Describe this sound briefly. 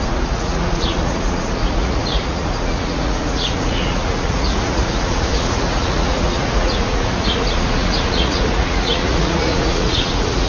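Bumblebees buzzing in flight, a low hum that comes and goes as they pass. Short bird chirps sound on and off throughout.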